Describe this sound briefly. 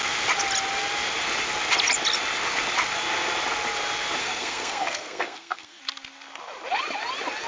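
Car driving noise heard inside the cabin, sped up along with the dashcam footage: a steady high hiss with a thin wavering whine.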